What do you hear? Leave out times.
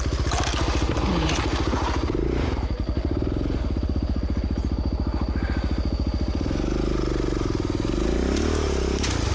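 Dirt bike engine running at low revs through the whole stretch.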